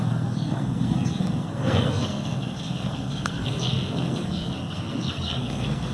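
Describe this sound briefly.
Small birds chirping faintly in the background, over light clicks and rustles of a metal trouser zipper pull being batted and mouthed by a kitten.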